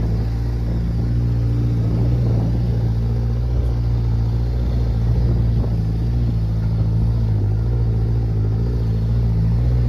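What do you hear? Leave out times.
Vehicle engine running steadily, a low, even drone with small changes in pitch.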